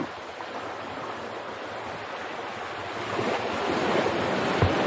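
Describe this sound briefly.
Ocean surf.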